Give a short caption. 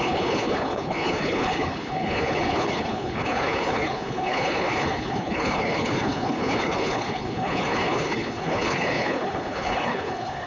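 Freight train of loaded container wagons rolling past.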